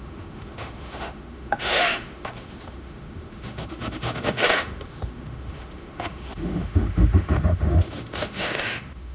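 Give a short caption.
Kitchen knife slicing through a cucumber onto a wooden cutting board.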